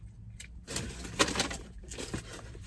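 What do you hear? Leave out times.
Paper food wrapper and takeout bag rustling and crinkling in irregular bursts, over a low steady hum.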